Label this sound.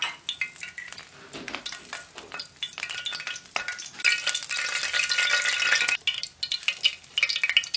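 wood stove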